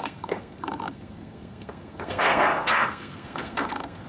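Thin metal solder-paste stencil sheet being handled and laid flat over a small circuit board: a few light clicks, then two short scraping swishes about half a second apart near the middle.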